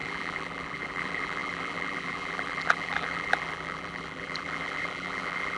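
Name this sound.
ship machinery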